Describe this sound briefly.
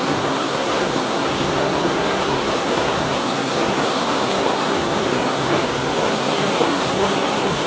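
Waterfall pouring into a pool.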